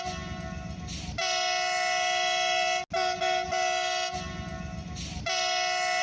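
Train horn sounding a loud, steady multi-note chord, with a low rumble under it for about a second. The same recording breaks off suddenly about two and a half seconds in and plays again.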